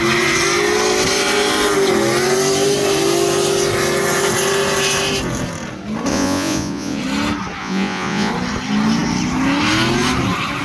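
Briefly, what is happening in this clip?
Drift car engine revving up and down again and again over tire squeal.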